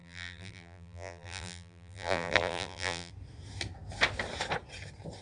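Picture book being handled and opened, its cover and pages rustling in several short bursts, the loudest about two and four seconds in.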